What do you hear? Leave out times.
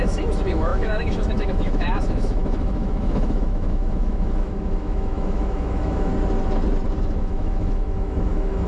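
John Deere compact track loader's diesel engine running steadily under load, with the hydraulically driven Harley rake grinding through the dirt of the trail.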